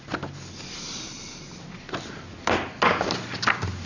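A handful of light knocks and taps on a tabletop, most of them past the middle, with a soft rustle of a paper sheet about a second in.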